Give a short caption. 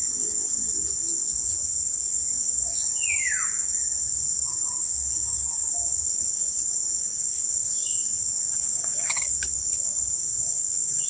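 Steady high-pitched insect chorus of the forest.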